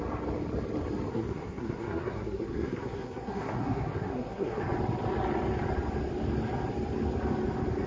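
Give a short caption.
Helicopter flying overhead.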